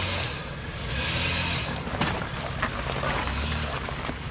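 Toyota 4Runner engine running under load in surges as the truck crawls over rocks, with wind noise on the microphone and a sharp knock about two seconds in.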